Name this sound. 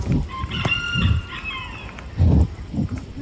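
rooster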